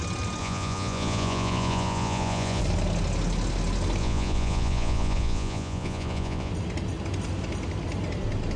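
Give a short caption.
Police motorcycle siren wailing, slowly falling and rising in pitch, over engine and traffic noise, as a signal to the truck ahead to pull over.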